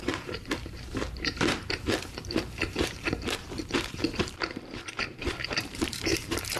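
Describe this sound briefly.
Close-miked eating of Kyochon Honey Combo fried chicken: crisp crunching of the glazed fried coating as it is bitten and chewed, with wet chewing between several louder bursts of crunch.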